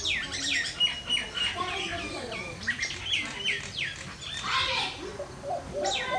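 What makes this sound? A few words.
bird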